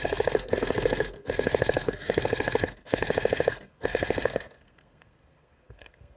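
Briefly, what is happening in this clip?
G&G Top Tech T4-18 airsoft electric rifle firing on full auto in about seven short bursts of rapid, evenly spaced shots.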